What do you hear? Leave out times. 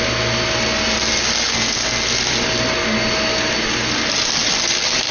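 Shark vacuum cleaner running steadily, with repeated bursts of rattling hiss as loose mess-test debris is sucked up.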